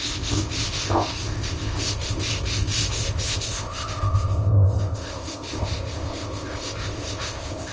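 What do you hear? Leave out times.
Sandpaper rubbed by hand over a long, rounded workpiece in quick, rhythmic back-and-forth strokes, with a few short pauses.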